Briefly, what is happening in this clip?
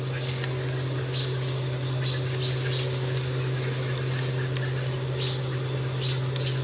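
Field ambience at dusk: a steady low hum under a chorus of short, high chirps repeating throughout.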